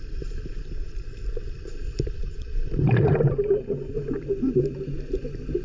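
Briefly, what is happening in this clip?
Muffled underwater sound of the sea through a submerged camera.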